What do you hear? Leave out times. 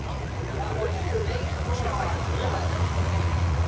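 Classic car engines running at low speed as the cars roll slowly past one after another.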